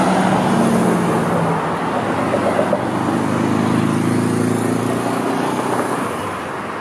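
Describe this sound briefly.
Road traffic with a vehicle accelerating past, its engine note rising.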